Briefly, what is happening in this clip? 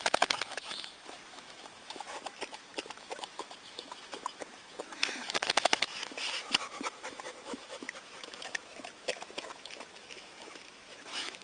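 Two dogs play-wrestling, with panting and irregular short scuffling noises.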